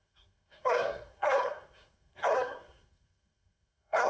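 A dog barking: four sharp single barks, two in quick succession about a second in, another a second later, and one more near the end.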